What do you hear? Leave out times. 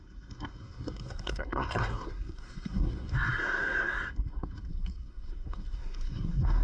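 River water splashing and gurgling against a camera at the water's surface as a diver in a drysuit swims to a boat and climbs its ladder. Heavy thumps come as small waves slap over the camera.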